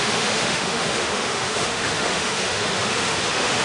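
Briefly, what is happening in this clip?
Sea surf washing and breaking among boulders on a rocky shore.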